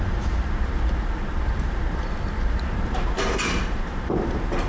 from/behind window, Mladinska, Maribor, Slovenia - pumpkin soup, wood cuter